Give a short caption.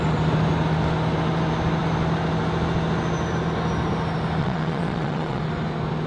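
Semi-truck's engine running steadily, heard from inside the cab.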